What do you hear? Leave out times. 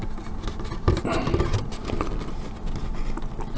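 Fingers working a thin plastic joining strip into the slotted edge of plastic model deck sections: scratchy rubbing and many small clicks of plastic on plastic.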